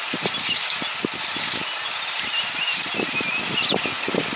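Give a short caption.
Elephants feeding in the bush: irregular soft snaps, cracks and rustles of branches being broken and stripped, with the odd footfall.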